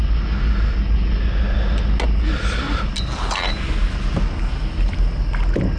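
Scattered clicks and knocks of handling and gear in a small boat, with a short rushing noise about three and a half seconds in, over a steady low rumble.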